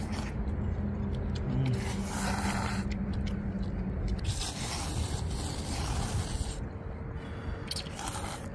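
People slurping spicy seafood ramen noodles from bowls, in short noisy bursts a few times, over a steady low rumble.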